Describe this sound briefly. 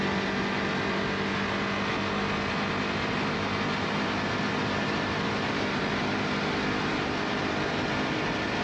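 Ducati Multistrada V2S's 937 cc V-twin engine running at a nearly steady pitch while the bike rides along, under a constant rush of wind noise.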